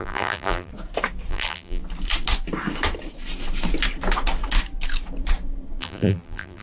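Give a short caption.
Close-up eating sounds: chewing cooked crayfish meat and cracking and pulling apart its shell by hand, with many sharp cracks and clicks.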